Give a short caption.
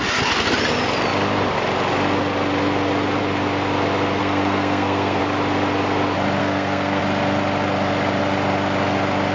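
Walk-behind lawn mower's small single-cylinder engine running steadily on straight octane booster, with no gasoline in the tank.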